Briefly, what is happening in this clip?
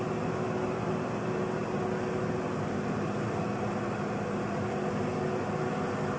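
Stone block-cutting machine's water-cooled circular saw blade cutting through a solid granite block: a steady mechanical run with a constant hum.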